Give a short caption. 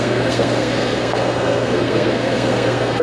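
Serving tongs clicking and knocking against a salad tray and a plate as chopped romaine lettuce is served, a handful of sharp clicks over a steady background hum.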